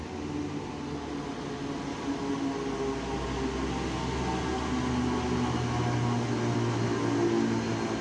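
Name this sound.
passenger train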